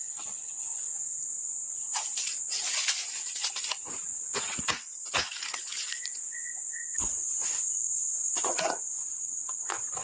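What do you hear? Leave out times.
Steady high-pitched insect buzz.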